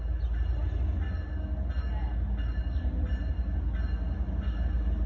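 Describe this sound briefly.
CSX 3028, a GE ES44AH diesel locomotive, approaching at low speed with a steady heavy engine rumble.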